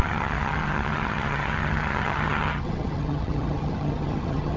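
Airbus A380's Rolls-Royce Trent 900 jet engines heard from the ground as the airliner comes in on final approach: a steady, even rush of jet noise. About three seconds in it cuts off to the low rumble of airflow and engines inside the flight deck.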